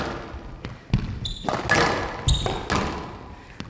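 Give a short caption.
A squash rally.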